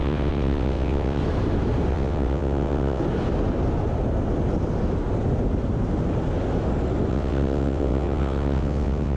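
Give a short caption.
Wind buffeting the microphone of a camera moving along a road, heard as a loud, steady rumbling rush.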